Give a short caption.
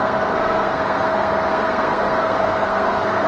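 Single-phase capacitor-run induction motor switched on, spinning up at once and running with a steady hum and the whoosh of its cooling fan, with a slight bearing noise that the owner puts down to debris lodged in the front bearing.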